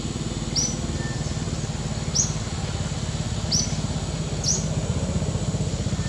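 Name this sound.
bird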